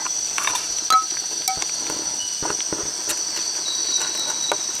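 Night insect chorus: a steady high-pitched trill. A few sharp clicks and rustles cut through it, the loudest right at the start and about a second in, with a smaller one near the end.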